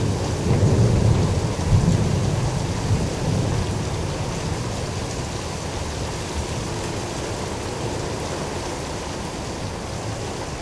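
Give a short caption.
Steady rain falling during a thunderstorm.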